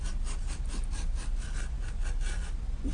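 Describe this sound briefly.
Quarter-inch French skiver shaving thin slivers of leather from behind a stitching groove, heard as a quick, even succession of short scraping strokes.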